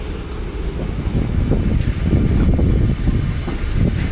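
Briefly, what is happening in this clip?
A train running past close by: a steady low rumble of wheels on the rails.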